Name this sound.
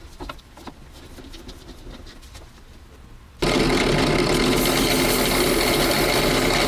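drill press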